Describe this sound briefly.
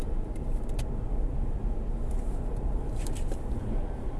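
Mazda RX-8 driving through town: a steady low rumble of engine and road noise.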